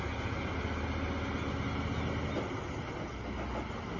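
Heavy diesel truck hauling a loaded lowboy trailer, its engine giving a steady low rumble over road noise. The deepest part of the rumble eases a little past halfway.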